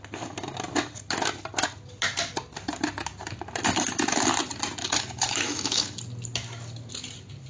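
White plastic screw cap twisted off a plastic snack jar with a few clicks and rubs, then the jar's sealed liner crackled and torn open. The tearing is loudest about three and a half to four seconds in, then it quietens to light handling noise.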